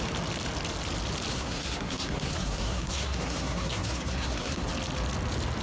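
Water jets of a ground-level floor fountain spurting up and falling back onto the wet stone surface: a steady, irregular spatter of many small splashes, over a low rumble.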